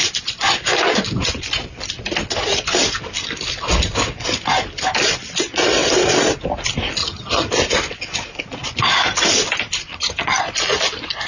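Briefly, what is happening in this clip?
Close-miked eating sounds: hot and sour sweet-potato noodles slurped in from broth, with lip smacks and chewing in quick succession.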